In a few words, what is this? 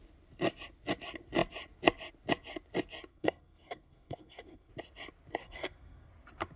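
knife chopping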